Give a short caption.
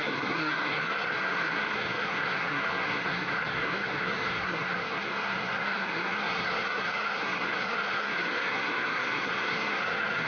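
Snowmobile engine running steadily under way, heard from on the sled, its pitch rising and falling gently with the throttle.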